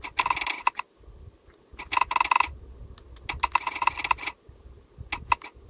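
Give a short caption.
Redragon K596 Vishnu mechanical keyboard being typed on: faint, irregular bursts of key clicks, a few keystrokes at a time, with short pauses between.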